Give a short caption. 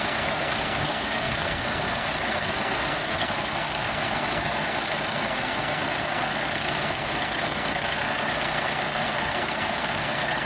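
2019 John Deere 5125ML tractor's diesel engine idling steadily.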